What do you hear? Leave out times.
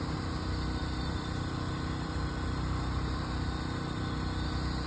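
An engine idling steadily, with no change in speed.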